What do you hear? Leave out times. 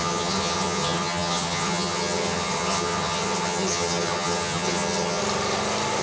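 Water running steadily from a tap, over a steady low hum.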